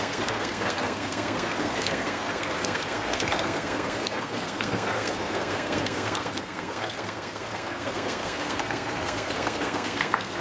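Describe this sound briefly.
Steady heavy rain falling on concrete and an old rusty metal gate: a dense hiss of rain with sharp single drops ticking through it.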